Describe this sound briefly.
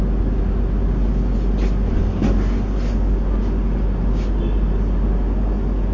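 Steady low rumble.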